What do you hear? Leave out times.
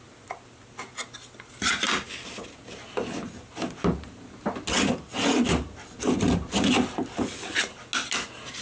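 Hand plane shaving a thin walnut panel on a planing board, in several spells of strokes.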